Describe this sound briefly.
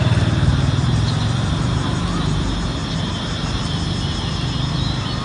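Steady city traffic rumble heard from an elevated walkway over a road.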